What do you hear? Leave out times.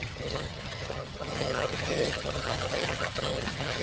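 A cyclocross bike ridden at race pace over rough ground: wind buffeting the action-camera microphone as a steady rumble, with frequent small knocks and rattles from the bike.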